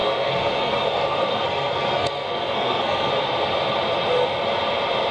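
Steady hiss of a 2 m FM ham radio receiver with its squelch open on a satellite frequency while no signal comes through, mixed with road noise inside a moving car. A brief click a little over one and a half seconds in.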